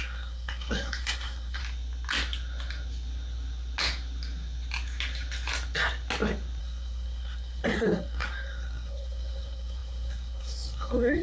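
Scattered clicks, taps and knocks of small plastic cosmetic packaging being handled and opened, the loudest a close pair of knocks about two-thirds of the way through.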